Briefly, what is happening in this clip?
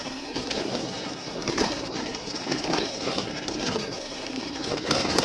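Car tyres rolling over a gravel road, heard from inside the car: a steady noise full of sharp clicks and knocks from loose stones thrown against the underbody and wheel arches.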